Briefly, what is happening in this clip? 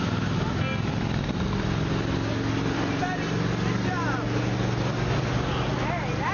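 Street traffic: a steady low engine hum of passing and idling cars.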